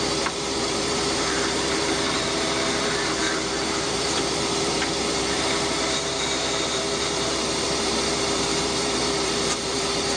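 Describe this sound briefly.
Delta wood lathe running steadily, a constant motor hum under an even rushing whir, with a few faint knocks.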